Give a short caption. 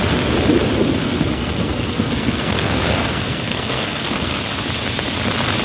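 Heavy rain pouring down in a windy storm, a dense steady hiss.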